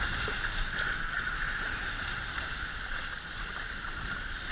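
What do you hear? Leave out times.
Water rushing steadily along the hull of an RS100 sailing dinghy under way, with wind buffeting the camera microphone.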